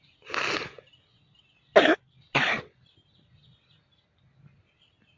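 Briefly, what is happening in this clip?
A person coughing close to the microphone.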